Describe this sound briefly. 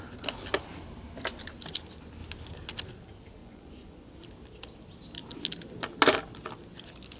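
Light metallic clicks and ticks of a small hand tool tightening the acorn nut and clamp bolt on a mountain-bike hydraulic brake's master cylinder clamp, scattered and in small clusters.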